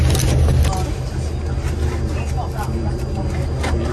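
Aircraft seatbelt being fastened: the metal buckle clicks into its latch and the webbing strap rustles as it is pulled and adjusted, over the steady low hum of the airliner cabin.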